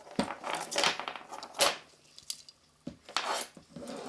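Metal clinks, clicks and scrapes of a hand plier-type hole punch and a steel Ansonia kitchen clock mainspring being handled just after a hole has been punched through the spring. The sharpest clink comes about two seconds in.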